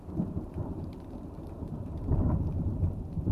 Mont-Saint-Guibert, Belgique - Thunderstorm
A terrible thunderstorm ravage the Brabant-Wallon district. 30 Liters fall down in 10 minutes. In the nearby city of Court-St-Etienne, 300 houses were devastated. On 14:42, the thunderbolt is very near.